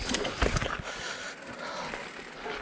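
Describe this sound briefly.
Cube Stereo 170 Race full-suspension mountain bike rolling down a rocky dirt trail: tyre noise and a steady rattle of chain and bike parts, with a few sharper knocks as the wheels hit rocks and roots.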